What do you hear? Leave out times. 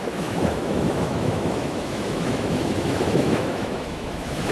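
Ocean surf.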